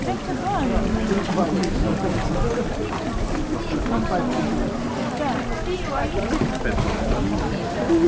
Romania - Relaxing by the water
Recording made while sitting close to the lake water on a summer day, made with a Shure MV 88.